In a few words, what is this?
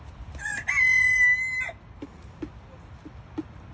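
rooster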